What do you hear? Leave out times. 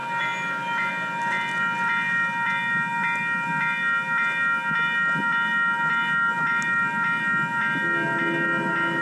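Railway level-crossing bell ringing steadily with quick, even strokes as the crossing warning runs.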